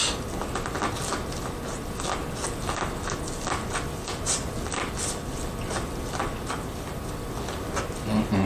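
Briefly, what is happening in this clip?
Close-miked eating of corn on the cob: scattered small crunches and wet mouth clicks as kernels are bitten off and chewed.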